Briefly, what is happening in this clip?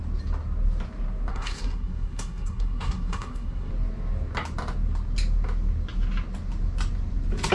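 Scattered light clicks and taps of hand tools and bicycle drivetrain parts being handled, at an irregular pace.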